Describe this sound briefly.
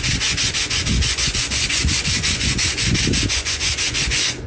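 Fine sandpaper on a hand-held metal sanding block rubbing rapidly back and forth over balsa wood. It is sanding a glued-on balsa repair patch down flush.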